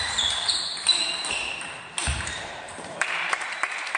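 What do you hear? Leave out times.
Table tennis rally: the celluloid/plastic ball clicking off the bats and the table, with shoes squeaking on the sports hall floor and a couple of heavy footwork thuds.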